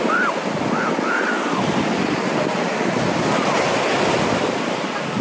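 Small waves breaking and washing up on a sandy beach shore, a steady rush of surf that swells about three and a half seconds in.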